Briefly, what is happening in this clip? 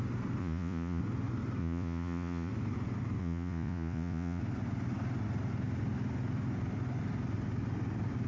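Vehicle engine running steadily at constant speed: a loud, even drone that does not change.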